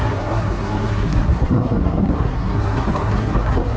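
Mercury outboard motor running steadily at trolling speed, with wind buffeting the microphone and water washing in the wake.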